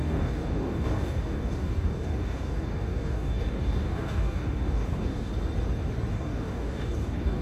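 Steady low rumble of city background noise with no distinct events.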